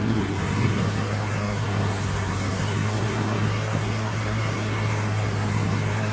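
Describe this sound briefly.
Farm tractor's diesel engine running steadily while the tractor drives along, a constant low drone.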